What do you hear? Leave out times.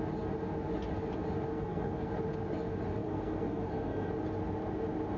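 Electric locomotive running at a steady speed of about 58 km/h, heard inside the cab: a steady hum over the rumble of wheels on the track, with a few sharp clicks scattered through.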